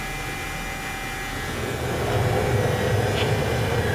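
Clausing Colchester Mastiff VS variable-speed gap bed engine lathe starting up about two seconds in: a low drone with a steady tone that grows louder as it comes up to speed in its low range.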